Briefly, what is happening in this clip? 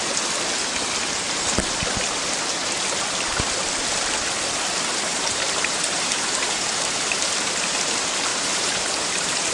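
Thin waterfall spattering and dripping down a rock face, a steady rain-like patter; the fall carries a little water only because of recent rain.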